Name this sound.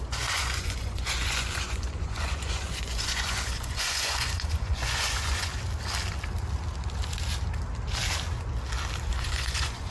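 footsteps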